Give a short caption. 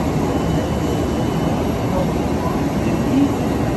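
Steady rumbling background noise with indistinct voices mixed in.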